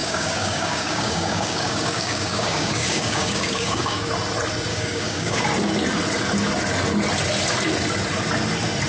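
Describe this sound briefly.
Kitchen tap running steadily into a stainless-steel sink, with a few short clicks and knocks.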